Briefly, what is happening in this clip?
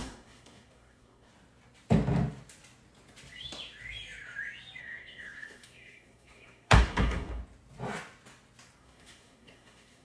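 Refrigerator and wooden kitchen cabinet doors being shut, about five thuds.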